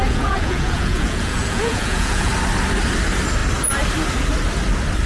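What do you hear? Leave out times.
Street ambience beside a road: cars passing on the road and snatches of passers-by talking, over a steady low rumble.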